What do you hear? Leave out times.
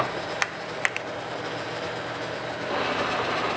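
Kearney & Trecker horizontal milling machine switched on and running steadily.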